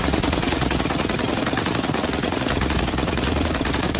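M2 Browning .50-calibre heavy machine gun firing one long continuous burst of rapid, evenly spaced shots.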